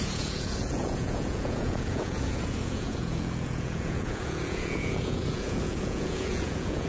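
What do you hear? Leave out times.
Motorcycle engine running while riding, its pitch rising and falling with the throttle, under steady wind buffeting on the microphone. Other vehicles pass by briefly a few times.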